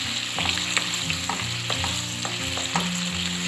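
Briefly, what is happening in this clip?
Sweet and sour sauce with diced vegetables sizzling and simmering in a nonstick frying pan, stirred with a wooden spoon that clicks and scrapes against the pan many times. The gravy has just had cornflour slurry stirred in and is starting to thicken.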